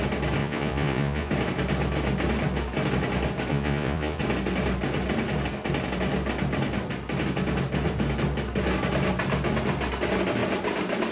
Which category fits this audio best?
Soundscapes > Urban